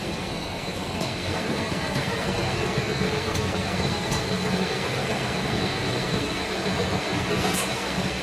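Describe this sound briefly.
Steady running of plastic-pipe factory machinery: a constant low hum with a thin, steady high whine over it and a few faint ticks.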